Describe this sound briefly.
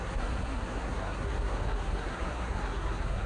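Steady rushing noise with a heavy low rumble: wind buffeting the microphone over the churning propeller wash and broken ice in a diesel icebreaker's wake as it pushes through solid sea ice.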